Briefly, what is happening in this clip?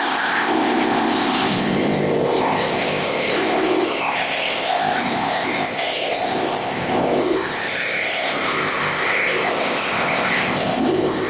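Several racing underbone motorcycles revving hard as they pass in a group, their small engines overlapping. The pitch repeatedly climbs and falls with throttle, gear changes and passing.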